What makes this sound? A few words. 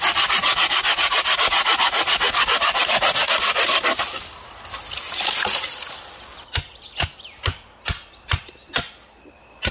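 hand saw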